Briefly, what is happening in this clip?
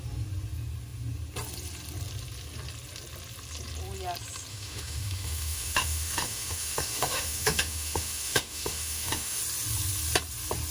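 Garlic and onion frying in butter in a stainless steel pot, sizzling, while a metal spoon stirs and clicks against the pot.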